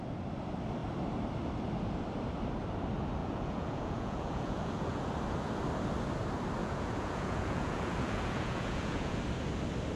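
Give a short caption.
Ocean waves washing on a sandy beach, with wind rumbling on the microphone.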